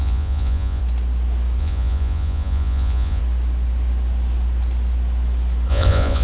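Computer mouse clicks, mostly in quick press-and-release pairs, about six times, over a steady low hum. About six seconds in comes one louder knock, followed by a short rustle.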